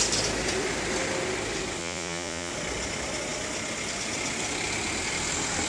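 A van's engine idling, then pulling away over the level crossing near the end, with a brief loud rush of noise at the very start.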